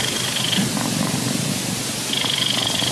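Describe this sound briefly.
Domestic cat purring close up, a steady low rumble throughout.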